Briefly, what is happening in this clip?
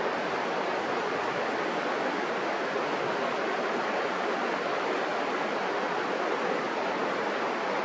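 Mountain river running: a steady, even rush of water.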